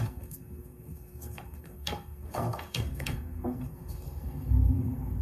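Light clicks and knocks of 3D-printed plastic crown pieces being handled and fitted together, with a dull low thump about five seconds in.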